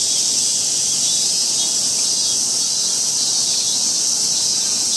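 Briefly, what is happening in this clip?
A steady chorus of cicadas: a continuous high-pitched drone with no breaks.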